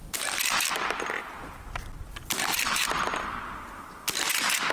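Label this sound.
rifle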